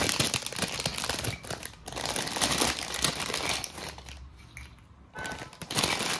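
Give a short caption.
Packaging being torn and crumpled by hand.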